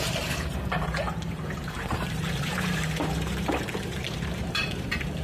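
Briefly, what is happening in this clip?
A thin stream of water pouring from a pipe into a shallow river, a steady splashing trickle, with a few short clicks and knocks scattered through it.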